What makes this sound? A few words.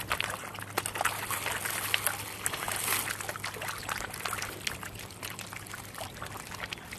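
water splashing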